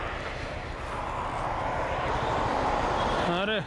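Highway traffic going past close by: a rush of tyre and engine noise that slowly swells toward the end, over a low rumble.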